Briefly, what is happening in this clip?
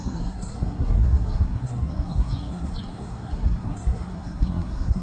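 Small woodland birds chirping with many short, high calls, some falling in pitch, all the way through. Under them runs a louder, uneven low rumble that swells and fades.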